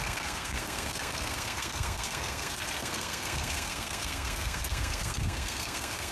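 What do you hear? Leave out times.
Steady rain falling, an even hiss throughout.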